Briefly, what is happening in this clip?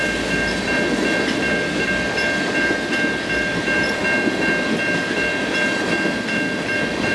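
Freight train of tank cars rolling past: a steady rumble of steel wheels on the rails, with a steady high-pitched ringing tone over it.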